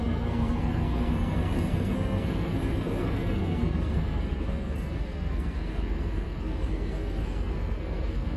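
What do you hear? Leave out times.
Scania K230UB bus's rear-mounted Scania DC9 diesel engine running under way, heard inside the rear of the cabin as a steady low drone with an engine note that rises and falls.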